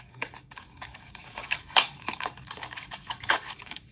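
Irregular small clicks and taps of a small cardboard box being handled and opened by hand, with a few sharper clicks about two seconds in and again near the end.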